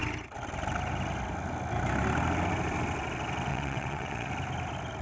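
Old Fiat 480 tractor's three-cylinder diesel engine running steadily at idle. There is a momentary break just after the start, and the engine gets briefly louder about one and a half seconds in.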